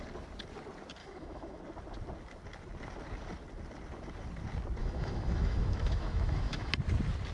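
Wind rushing over the microphone and skis scraping over packed snow on a downhill ski run. The low wind rumble grows louder about four and a half seconds in, and there is a sharp click near the end.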